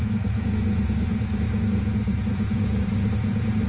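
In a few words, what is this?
lathe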